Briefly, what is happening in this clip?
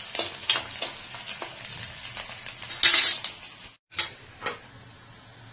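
Chopped onion, garlic and green chillies going into hot oil in an aluminium kadhai.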